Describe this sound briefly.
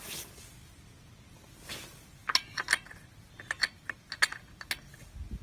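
Steel lug nuts being spun on by hand onto the wheel studs, started loosely and not yet tightened. It is heard as scattered, irregular small metallic clicks and light rattles.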